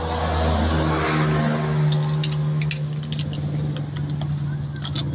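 A motor vehicle engine running, revving up about half a second in and then holding steady. Light metallic clicks of a small tool against the planetary hub's parts come between about 1.5 and 2.5 seconds in and again near the end.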